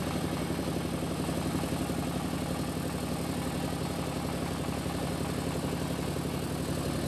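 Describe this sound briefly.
Band sawmill's engine running steadily under a continuous drone.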